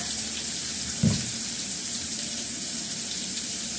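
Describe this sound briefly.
Pointed gourd slices frying in oil in a pan, a steady sizzle.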